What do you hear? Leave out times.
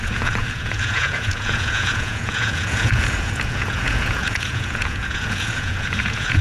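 Mountain bike rolling fast down a dirt and gravel trail, heard from a helmet-mounted camera: wind buffeting the microphone over a low rumble from the tyres and frame, with frequent clicks and rattles as the bike runs over stones.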